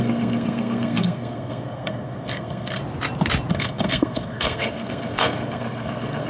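IBM Selectric II typewriter with its motor running, a steady low hum from the drive, while the mechanism gives off about ten scattered sharp clicks and ticks as it is worked by hand. The running machine is being checked for noise from the newly installed motor-train hub after a couple of drops of oil.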